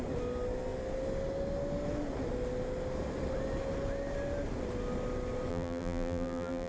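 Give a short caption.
Honda CBR250R motorcycle engine under way, heard through a loud steady rush of wind and road noise.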